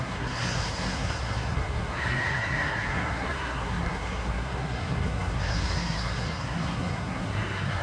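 A person's slow, audible breathing, several soft breaths in and out through the nose a couple of seconds apart, held in a deep yoga forward fold. A steady low room hum runs underneath.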